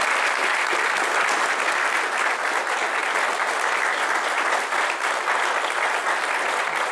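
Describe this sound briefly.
Audience applause in a lecture theatre, many hands clapping.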